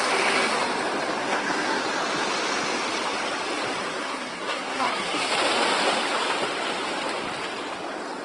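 Sea waves washing on a shore: a steady rushing noise that swells about half a second in and again around five to six seconds in.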